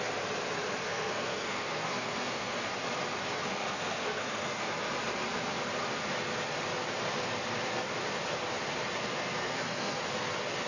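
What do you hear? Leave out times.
5XZD-15AC grain cleaner and grader running: a steady, dense mechanical noise of its screens and fan, with a faint hum in it.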